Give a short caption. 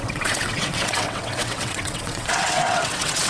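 Water trickling into an aquaponics grow bed of lava rock, with a few light clicks of the rock as a plant is pressed in by hand.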